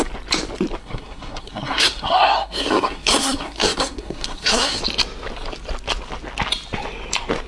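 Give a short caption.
Close-up eating sounds: biting, chewing and wet smacking of saucy braised sausage.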